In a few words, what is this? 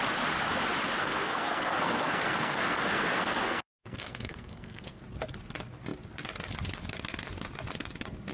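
water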